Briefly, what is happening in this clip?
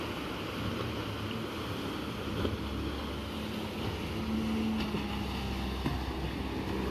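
Surf breaking and washing up the beach throughout.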